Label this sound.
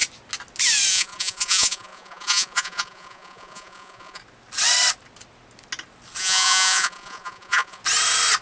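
drill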